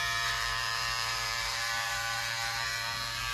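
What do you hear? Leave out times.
Electric hair clippers running at a steady, even pitch.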